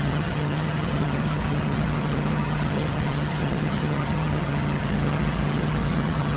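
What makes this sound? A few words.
snowblower engine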